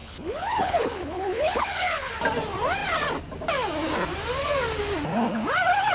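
Zipper on a pop-up tent's door panels being drawn closed in about five long pulls, each a raspy zip whose pitch rises and falls as the pull speeds up and slows around the curve of the door.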